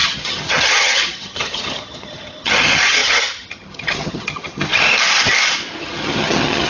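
Cordless drill/driver running bolts in, in a few short bursts with pauses between them, as skids are fastened to the base of a pump engine.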